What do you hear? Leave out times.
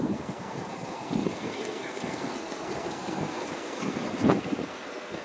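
Gauge 1 model train rolling along the garden track, its wheels rumbling on the rails.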